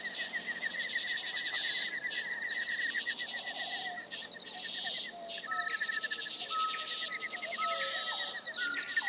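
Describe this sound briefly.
A chorus of cicadas buzzing in a fast, steady pulse, which the speaker calls pretty loud. Birds call over it.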